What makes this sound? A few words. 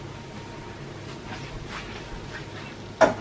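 kitchenware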